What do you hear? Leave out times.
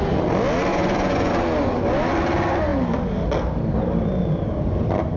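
Yamaha Tracer 7's parallel-twin engine, fitted with an aftermarket DSX-10 exhaust, pulling at low road speed. Its note rises and falls with throttle and gear changes.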